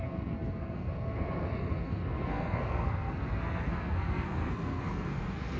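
Twin-engine jet airliner passing low overhead on its landing approach: loud, steady jet engine noise that builds to a peak about halfway through, with a faint engine whine.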